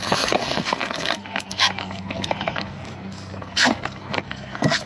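Penn spinning reel being worked while fighting a hooked fish: irregular clicks and rattles from the reel and rod, over a steady low hum from the boat's electric trolling motor.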